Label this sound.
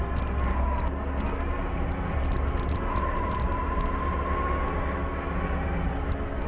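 loader engine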